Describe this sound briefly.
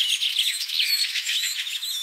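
Birds chirping faintly.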